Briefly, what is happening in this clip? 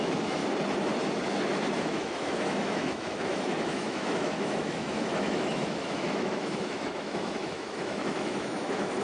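JR Freight EF210 electric locomotive and a long container freight train crossing a steel girder bridge.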